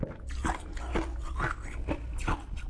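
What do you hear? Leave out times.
Close-up crunching of a chunk of frozen slush ice being bitten and chewed, a dense run of crisp crunches.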